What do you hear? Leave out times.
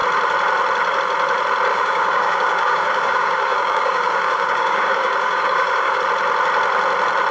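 A Volkswagen's engine running steadily: an even drone that holds the same pitch and level throughout.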